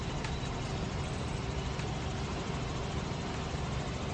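Helicopter in flight, heard from inside the cockpit: the engine and rotor keep up a loud, steady drone mixed with the rush of air.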